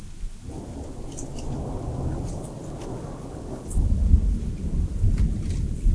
Distant Thunder
Distant rumbling thunder with no rain or other ambient sound.
distant-thunder, far-off-thunder, rumbling-thunder